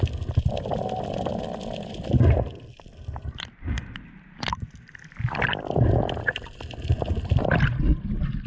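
Underwater gurgling and sloshing water around a freediver, with uneven swells of low rumble and scattered sharp clicks.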